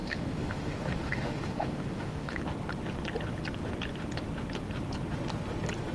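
Java macaque chewing and smacking her lips on mouthfuls of soup: faint, irregular wet clicks and smacks, several a second.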